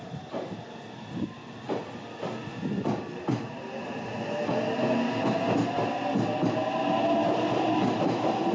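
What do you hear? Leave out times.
Meitetsu 300 series electric train pulling away from a station.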